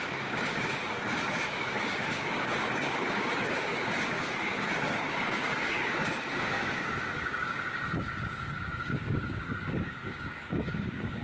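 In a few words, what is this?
passenger train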